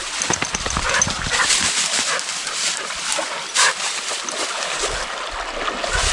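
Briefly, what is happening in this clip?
A dog whimpering now and then.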